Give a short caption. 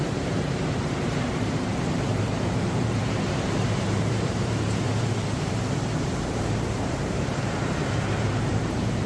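Running machinery of a rotary biochar production line: a loud, steady noise with a low hum underneath, without letting up.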